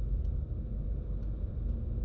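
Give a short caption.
Avanti West Coast Pendolino electric train running, heard from inside the carriage: a steady low rumble with scattered clicks and knocks from the wheels crossing rail joints and points.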